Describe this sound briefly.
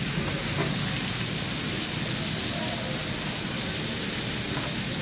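Chopped onions frying in hot oil in a pan, a steady sizzle, stirred with a wooden spatula.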